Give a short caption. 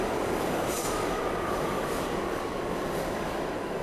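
New York City subway train passing through the station on the express track without stopping. The rumble of wheels on rail builds and fades.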